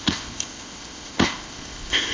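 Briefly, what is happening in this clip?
Dead pine branches being broken by hand for firewood.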